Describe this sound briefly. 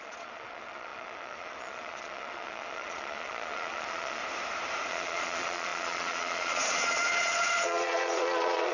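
Norfolk Southern intermodal freight train approaching and passing. The GE and EMD SD70ACe diesel locomotives grow steadily louder to a peak as they go by.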